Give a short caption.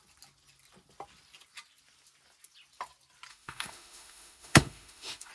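Hatchet splitting kindling on a wooden chopping block: several sharp strikes at uneven intervals.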